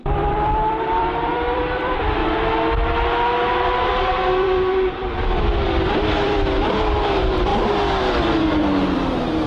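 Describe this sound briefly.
Porsche 991.2 RSR race car's mid-mounted 4.0-litre flat-six with an open exhaust, running hard.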